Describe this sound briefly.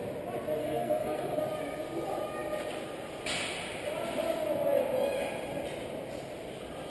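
Ice hockey game in an echoing indoor rink.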